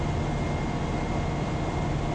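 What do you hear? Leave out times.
Cabin noise inside a city bus cruising at steady speed: an even rumble of engine and road noise with a steady engine hum and a thin high whine.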